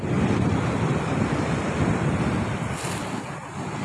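Sea waves washing against shoreline rocks, with wind buffeting the microphone.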